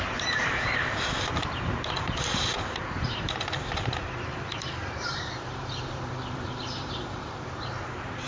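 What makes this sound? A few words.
outdoor ambience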